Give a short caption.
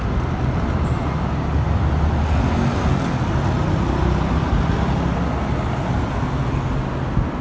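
Road traffic on a city street.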